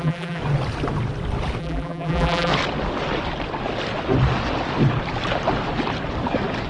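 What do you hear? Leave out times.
Paddle strokes splashing in choppy seawater beside a canoe-surfski hull, with water rushing past and wind buffeting the microphone.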